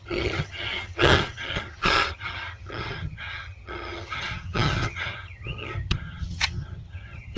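A man panting hard, taking quick, heavy breaths about two a second as he climbs a steep mountain trail: he is out of breath from the climb.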